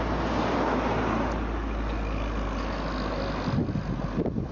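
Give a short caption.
Road traffic on a town street.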